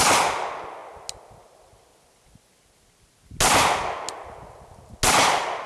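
Three single pistol shots from a Glock fired one-handed, spaced a few seconds apart. Each sharp report fades out over a second or more, and a short faint high tick follows each one.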